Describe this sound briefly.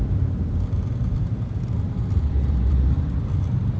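A car's engine and tyres on the road, heard from inside the cabin.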